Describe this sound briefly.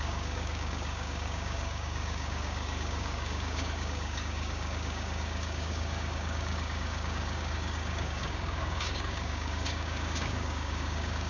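Farm tractor's engine running steadily under way, heard from the operator's seat close to the hood and exhaust.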